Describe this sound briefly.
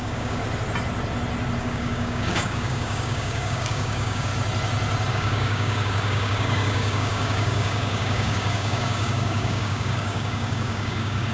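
Liebherr R 9350 mining excavator's engine and cooling fans running steadily: a deep, even hum.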